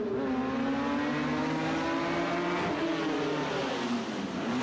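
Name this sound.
race car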